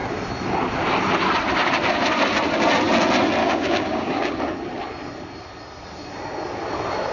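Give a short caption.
Twin Adour turbofan engines of a SEPECAT Jaguar jet in a display pass.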